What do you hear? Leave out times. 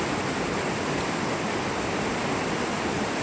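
A fast, swollen creek rushing in whitewater over its bed: a steady, unbroken roar of running water.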